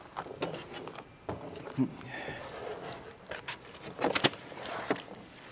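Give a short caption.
Plastic sheeting rustling as a clay slab is unwrapped and laid on the table, with scattered light knocks and scrapes of handling.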